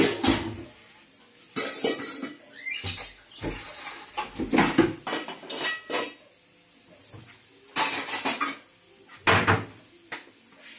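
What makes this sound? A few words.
dishes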